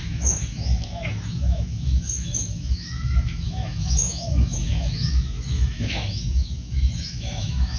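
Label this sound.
bird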